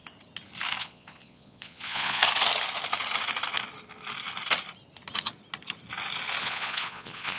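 Small plastic remote-control toys, an RC car and a walking dinosaur, scraping and rattling over gritty, stony ground: irregular spells of rasping crunch with scattered sharp clicks.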